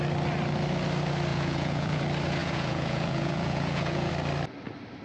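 Leaf vacuum running loud and steady, its hose nozzle sucking up dry leaves: a rush of air over a steady engine hum. It cuts off abruptly about four seconds in, leaving much quieter outdoor sound and a single click.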